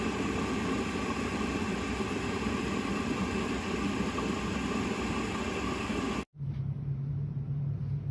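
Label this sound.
food processor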